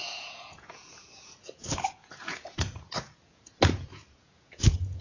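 Handling noise from a phone camera being moved about: a brief rustle, then a series of sharp knocks and bumps against the device.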